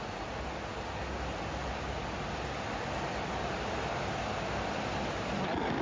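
Heavy rain falling steadily, then a sudden loud clap of thunder near the end.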